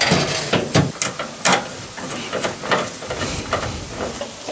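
Prime TX-650 power supply unit being seated into a steel PC case: a series of sharp knocks and clicks of metal on metal, the loudest about one and a half seconds in.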